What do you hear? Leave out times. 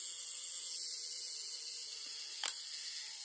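Clockwork screw-in mechanical self-timer running down on a film SLR's shutter button, a steady high whirr.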